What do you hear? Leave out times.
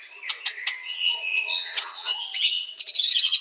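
A songbird singing.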